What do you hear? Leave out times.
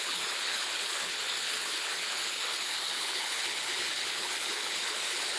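Tank 9-inch angle grinder, unloaded with no disc on the spindle, switched on: a rising whine as it spins up.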